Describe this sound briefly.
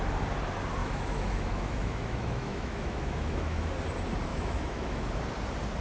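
Road traffic running on the multi-lane road below: a steady rumble of cars and buses.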